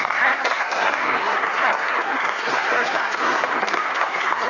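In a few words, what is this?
audience applause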